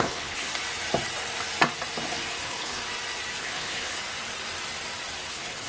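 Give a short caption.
French toast chaffles frying in butter in a nonstick skillet, a steady sizzle.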